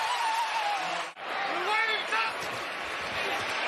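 Broadcast stadium crowd noise at a football game, a steady din with one long drawn-out shout. It breaks off abruptly a little over a second in and resumes as another stadium's crowd noise, with brief voice fragments.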